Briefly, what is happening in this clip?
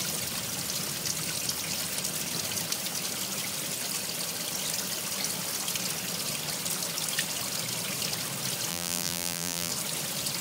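Running water trickling steadily, a faint even hiss with no change or separate events.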